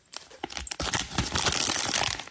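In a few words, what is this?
plastic bag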